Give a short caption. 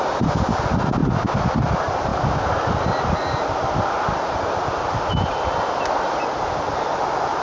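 Wind on a phone microphone outdoors.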